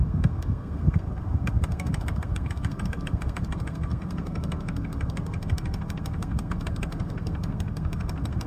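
Fast, even ticking, about ten ticks a second, beginning about one and a half seconds in, while the minute button on a 2006 Honda Ridgeline's factory radio is held down and the clock's minutes scroll forward. A low steady rumble lies underneath, and a bump sounds at the very start.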